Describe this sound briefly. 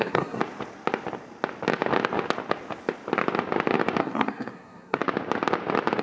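Daytime aerial fireworks bursting in a dense, continuous barrage of rapid bangs and crackling reports.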